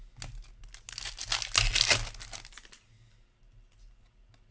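A hand-held stack of trading cards being flicked through, card stock sliding and rustling against card. The rustle comes as one dense burst of about a second and a half, starting about a second in, with a few light clicks around it.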